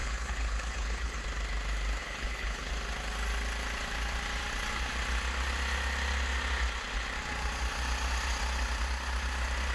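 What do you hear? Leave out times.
Go-kart engine heard from on board, revving up and easing off again and again through the corners, its pitch rising and falling.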